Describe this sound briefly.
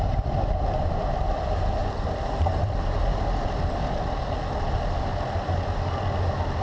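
Steady wind rush and road rumble picked up by a handlebar-mounted camera on a road bike rolling along a paved street.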